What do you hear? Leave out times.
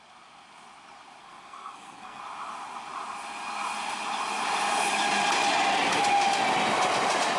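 EMU local train running past close by, wheels clattering over the rail joints.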